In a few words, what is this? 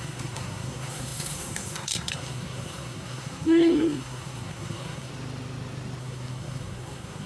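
spray paint can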